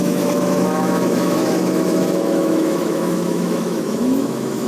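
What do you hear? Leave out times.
An engine runs steadily off camera.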